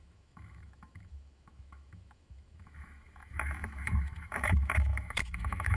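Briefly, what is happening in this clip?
Mountain bike ridden over a dirt trail: wind rush on the microphone with the bike rattling and knocking over the rough ground.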